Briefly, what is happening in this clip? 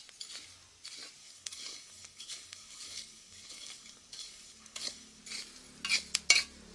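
A wooden stick stirring coffee beans mixed with rice, coconut and red onion as they roast in a pan.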